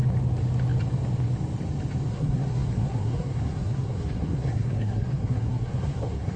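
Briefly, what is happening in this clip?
Cummins ISL9 diesel engine and ZF Ecolife six-speed automatic drivetrain of a 2011 NABI 40-foot transit bus, heard from inside the bus while it drives.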